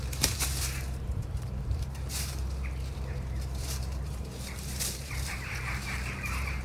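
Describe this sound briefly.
Pruning shears snipping twigs off a European beech, with sharp scattered clicks, amid the rustle of its dry, dead winter leaves as the branches are handled.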